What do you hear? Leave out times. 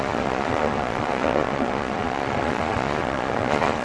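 Meitetsu 200 series electric train (Mitsubishi GTO-VVVF) heard from inside a passenger car while running at speed. Steady running noise with faint rail-joint clicks and a thin whine that slowly falls in pitch.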